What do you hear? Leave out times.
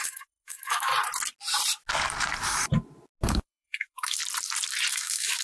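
Crisp crunching and squishing from crushed waxy lipstick being worked, in short bursts broken by abrupt dead-silent gaps.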